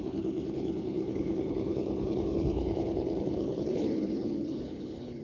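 Brushless motor and gear drivetrain of a Traxxas TRX-4 Tactical Unit RC crawler whining steadily under throttle, then rising and falling in pitch with the throttle from about three and a half seconds in.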